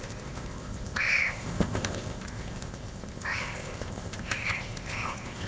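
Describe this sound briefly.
House crows cawing now and then.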